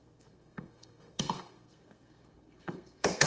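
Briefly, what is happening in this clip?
Wire whisk clinking against a ceramic bowl of beaten egg: a few scattered taps.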